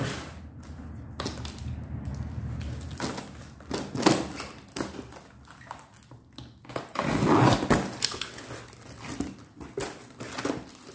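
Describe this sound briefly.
A taped cardboard shipping box being opened and unpacked by hand: irregular crinkling and tearing of packing tape and plastic film, scraping cardboard flaps, and polystyrene foam blocks rubbing and knocking as they are shifted and lifted out.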